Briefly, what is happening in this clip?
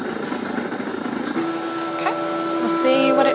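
Cricut Imagine cutting machine cutting paper: the blade carriage and mat-feed motors run with a steady mechanical whirr, broken by two brief pauses.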